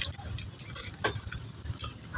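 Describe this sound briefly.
Serrated knife sawing through a crispy breaded chicken fillet on a ceramic plate: scattered small crunches and clicks.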